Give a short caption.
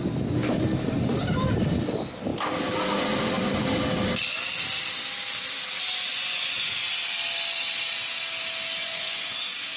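Knocks and clatter of a disc being fitted to an angle grinder.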